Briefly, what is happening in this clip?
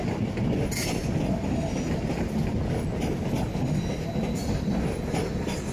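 SBB passenger trains rolling over the pointwork of a busy station approach.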